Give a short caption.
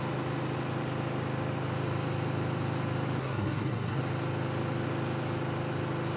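Grundig front-loading washing machine running a spin-only cycle, its drum and motor giving a steady, unchanging hum.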